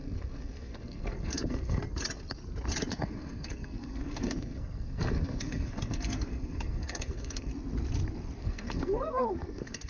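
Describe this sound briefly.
2013 Kona trail hardtail mountain bike ridden over bumpy dirt singletrack: the tyres keep up a low rumble while the frame and drivetrain rattle, with frequent sharp knocks as it hits roots and bumps.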